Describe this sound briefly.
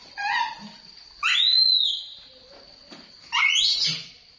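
Baby monkey giving three high-pitched calls.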